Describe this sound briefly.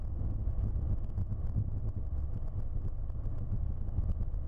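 Steady low road and engine rumble of a car driving at highway speed, heard inside the cabin through a dashcam.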